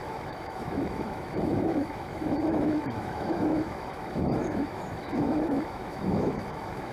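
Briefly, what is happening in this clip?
Wind rushing over the microphone of a moving electric-assist bicycle.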